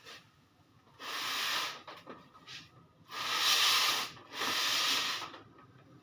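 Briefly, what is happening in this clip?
Unboxing noise: a cardboard carton and its packing scraping and rubbing against a plastic room air cooler as the carton is lifted off.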